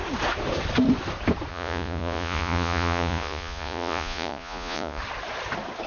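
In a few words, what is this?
wind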